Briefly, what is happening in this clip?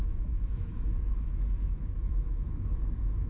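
Steady low rumble of a car driving along a winding road, with short car horn toots.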